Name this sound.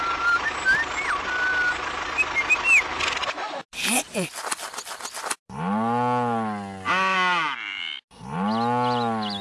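cow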